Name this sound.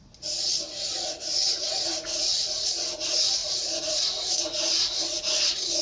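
pastel on paper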